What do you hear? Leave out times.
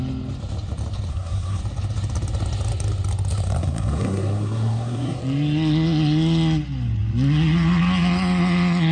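Off-road race buggy engines revving hard under acceleration.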